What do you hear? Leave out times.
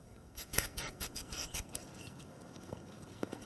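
Hand tool scraping the carbon ridge at the top of a 3.6L Pentastar V6 cylinder bore, in short strokes.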